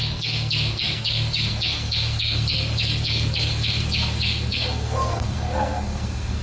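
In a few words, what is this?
animal chirps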